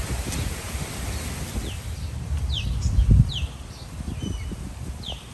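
Birds calling: a handful of short, falling chirps over a low, uneven rumble, with a sharp click near the end.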